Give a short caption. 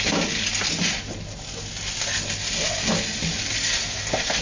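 Salmon fried rice sizzling in a hot pan while being stirred, with scattered scrapes and knocks of the spatula against the pan.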